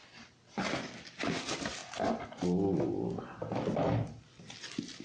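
Rustling and knocks of a cardboard box and plastic-wrapped packaging being handled during unboxing, with a short whine-like vocal sound about two and a half seconds in and a briefer one a second later.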